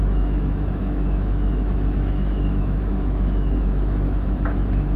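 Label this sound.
hum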